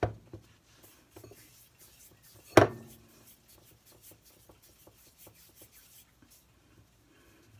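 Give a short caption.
Hands kneading and squeezing a soft dough of baby powder and hand lotion, with faint rubbing.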